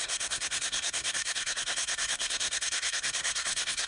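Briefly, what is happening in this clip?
A carrot being grated on a clear plastic grater resting on a stainless-steel bowl.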